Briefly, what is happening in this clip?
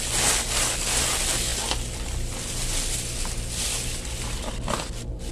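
Thin clear plastic bag crinkling and rustling as it is handled and pulled off a packaged rotor.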